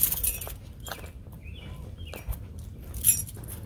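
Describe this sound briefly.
Footsteps and camera handling noise while walking: a few sharp scuffs and clinks over a low rumble.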